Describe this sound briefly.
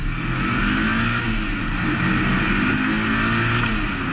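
Racing engine heard onboard during a hill-climb run.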